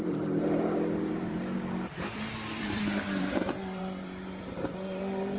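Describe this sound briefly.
Rally car engines revving hard as several cars drive past in turn. Each engine note climbs and drops back at each gear change.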